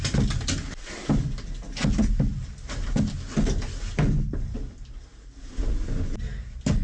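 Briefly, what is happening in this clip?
Repeated knocks, bangs and rattles of a police van's metal cage door being forced and pushed open from inside.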